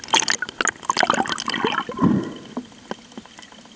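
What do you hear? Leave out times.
Underwater sound picked up by a snorkeler's camera: water gurgling and sloshing around it, with scattered clicks.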